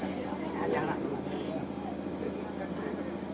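Overlapping chatter of a group of people, with no single voice standing out, over a steady low hum.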